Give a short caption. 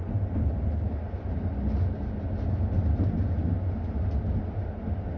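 Passenger train coach rolling along the track: a steady low rumble of wheels on rail, with a few faint clicks.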